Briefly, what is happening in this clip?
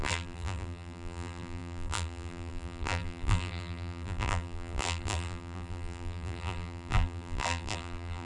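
Plastic snap-in clips of a laptop's bottom cover clicking loose one after another as a pry tool works around the edge.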